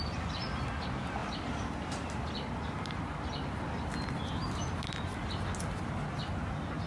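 Outdoor ambience: birds chirping in short calls over a steady low background rumble, with one short sharp click about four and a half seconds in.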